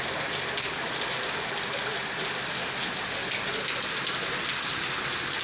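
Heavy rain falling on a paved concrete yard: a steady hiss of rain with scattered sharp ticks of individual drops striking the ground.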